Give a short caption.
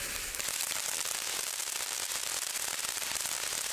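Diamond Cool & Hot ground fountain firework burning, a steady hiss of spark spray.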